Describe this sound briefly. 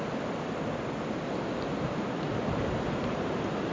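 Steady wash of the sea surging against the rocky shore below, mixed with wind.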